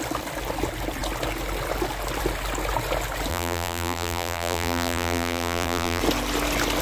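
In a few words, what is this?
flowing water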